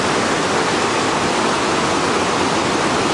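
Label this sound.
river rapids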